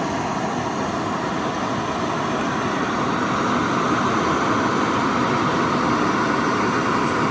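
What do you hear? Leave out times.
Air blower for fish-pond aeration running steadily, a continuous machine whir.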